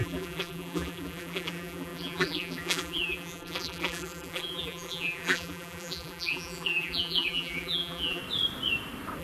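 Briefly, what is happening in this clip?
Small birds chirping.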